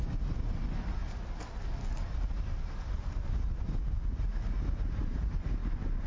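A Blue Angels F/A-18 Hornet's twin jet engines running as the jet rolls along the runway: a loud, steady low rumble.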